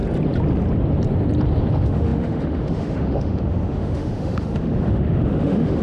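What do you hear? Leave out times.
Steady rush of wind on the microphone and river water moving, with a few faint light clicks.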